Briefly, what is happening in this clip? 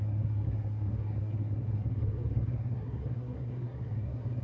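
Cabin sound of a 2012 NABI 416.15 transit bus under way.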